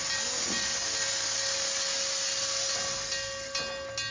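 Steam hissing from Canadian National #7470, an 0-6-0 steam switcher, as it vents: a loud, steady hiss that starts suddenly and fades out in the last second.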